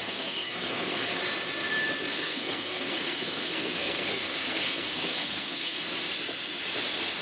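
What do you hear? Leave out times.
Freight train cars (covered hoppers and boxcars) rolling past close by: a steady, loud rush of wheels on rail, with several high metallic squealing tones from the wheels that come and go.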